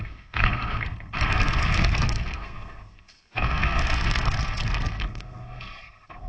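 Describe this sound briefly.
Battery-powered RC 4x4 truck driving through snow, heard through a camera mounted on the truck: rough surges of motor and tyre noise that start and stop abruptly as the throttle is worked.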